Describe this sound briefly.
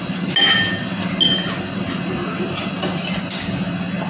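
Metal spoon and fork clinking against a ceramic plate while scooping rice.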